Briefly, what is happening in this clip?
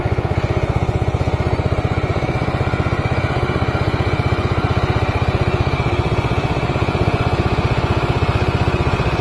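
Two-wheel hand tractor (power tiller) with a single-cylinder diesel engine, running steadily under load while tilling wet paddy mud.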